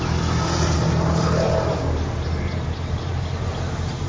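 A steady low engine-like drone.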